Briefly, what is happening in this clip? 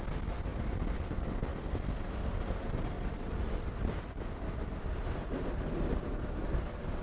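Bajaj Dominar 400 single-cylinder motorcycle engine running steadily on the move, under heavy wind rushing over the microphone.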